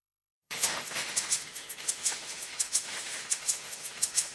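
Metal shopping trolley rattling as it is wheeled over pavement: quick, irregular clicks, about four a second, starting just under a second in.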